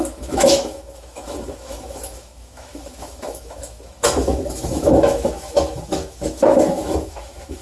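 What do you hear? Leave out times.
Gloved hands scrubbing and rubbing a hard furniture surface in a shower stall, in irregular runs of short strokes with pauses between them.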